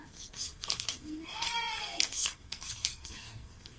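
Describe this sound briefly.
Paper rustling and crinkling as a sheet is handled and folded into a paper boat.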